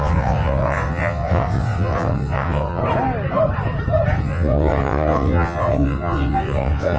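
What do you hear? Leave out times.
Hunting dogs barking and yelping, several calls overlapping, mixed with people's voices.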